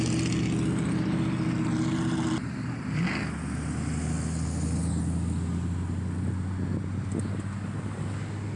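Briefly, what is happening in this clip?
Cars and pickups driving past on a multi-lane street, with engine and tyre noise.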